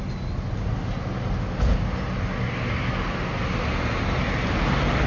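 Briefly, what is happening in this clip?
Street traffic: cars passing one after another over a steady low rumble.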